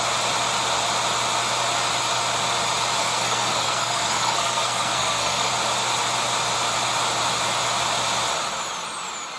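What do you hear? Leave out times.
Deebot T8+ self-empty station's suction motor running loud and steady as it sucks Nerds candy out of the robot's dustbin.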